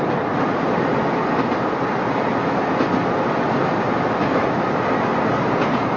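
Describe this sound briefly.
Kobe Electric Railway 1100 series electric train running steadily, heard from the cab, with wheel-and-rail noise and a steady whine that rises slightly in pitch.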